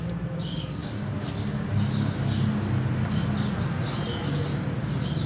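Small birds chirping in short, scattered calls, over a steady low hum.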